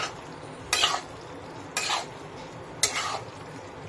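A spatula stirring and tossing pasta in sauce in a black kadhai, scraping against the pan in short strokes about once a second.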